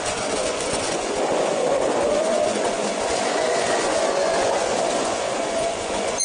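Steel rake scraping and dragging 3/4-inch modified crushed stone as a paver base lift is spread out, under a steady wavering hum, with one sharp ringing metallic clink near the end.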